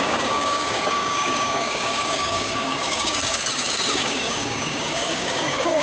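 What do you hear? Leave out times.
Radio-controlled scale crawler's electric motor and gearbox whining as it climbs a dirt slope.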